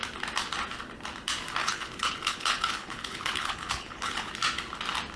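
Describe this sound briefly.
Plastic 2x2 Rubik's cube being turned by hand: an irregular run of quick clicks and clacks as its layers are twisted.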